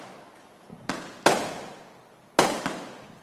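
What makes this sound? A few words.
fireworks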